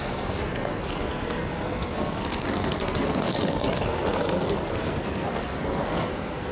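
City street traffic: a steady rumble of vehicles that swells about two and a half to three and a half seconds in, as something passes.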